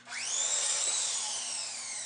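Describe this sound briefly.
Miter saw run for one cut.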